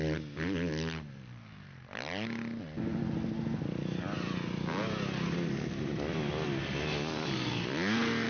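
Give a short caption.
Motocross bike engines revving hard, the pitch climbing and dropping over and over as the riders open the throttle, shift and jump. The sound breaks off and changes abruptly a few times as one bike gives way to another.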